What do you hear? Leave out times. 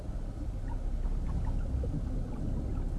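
Underwater ambience in a shallow pond: a steady low rumble that swells and eases slowly.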